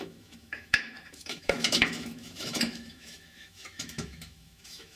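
Metal clinking and knocking as the carburettor is pulled off a 1976 Piaggio Ape 400R's engine and lifted out. There are a few sharp clicks, the loudest about one and two seconds in.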